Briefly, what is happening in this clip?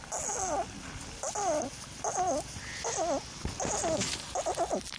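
Young green parakeets calling.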